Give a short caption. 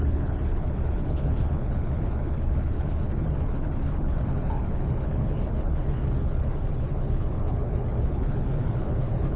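Truck's engine and road noise heard from inside the cab while driving, a steady low drone that holds even throughout.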